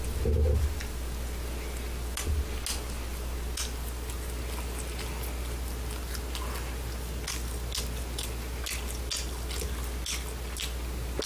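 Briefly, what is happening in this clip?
A person chewing a mouthful of glazed chicken skewer close to the microphone.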